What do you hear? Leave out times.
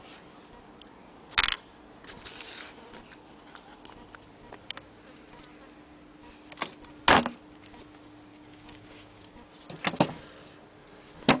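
Handling noise on the wooden base and cover of an antique sewing machine.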